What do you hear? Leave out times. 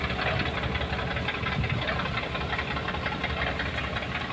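Boat's diesel engine running steadily: a low, even rumble with a fast knock.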